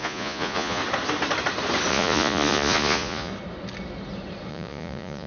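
Freight cars rolling past, their wheels clicking over rail joints. About three and a half seconds in this cuts off suddenly to a quieter, steady low hum.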